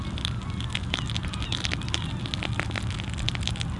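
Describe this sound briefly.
Gulls calling repeatedly over a steady low rumble.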